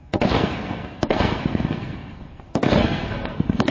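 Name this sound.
firework cake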